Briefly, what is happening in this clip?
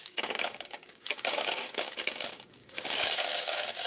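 Loose euro coins poured from a glass jar onto the stainless-steel tray of a coin-counting machine, clattering and clinking in several waves with short pauses between pours.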